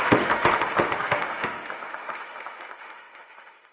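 Audience applauding, fading out over a few seconds to near silence.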